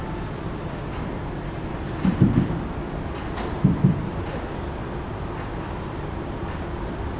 建國陸橋, Changhua City - Under the bridge
Under the bridge, The train runs through, Traffic sound, Factory machinery operation sound
Zoom H2n MS+XY
Changhua City, Changhua County, Taiwan, 15 February 2017